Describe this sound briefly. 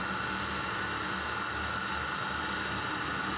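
Boeing 787 Dreamliner's turbofan engines running steadily on a ground engine run: a steady high whine over a rushing hiss.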